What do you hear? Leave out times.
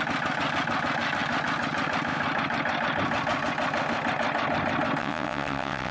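Kubota ZT155 single-cylinder diesel engine of a two-wheel walking tractor running steadily under load while it hauls a trailer through deep mud.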